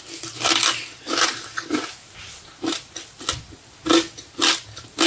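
Crispy fried pork-rind chicharrón being chewed: a string of short, crisp crunches, roughly two a second, with brief gaps between them. The crunch shows the skin has fried crisp.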